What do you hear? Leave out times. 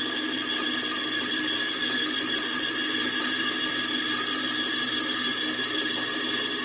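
A 14-inch bandsaw running and cutting into a softwood block, a steady machine hum with a high whine over it. The blade is making a straight relief cut down to the layout line of a lap joint.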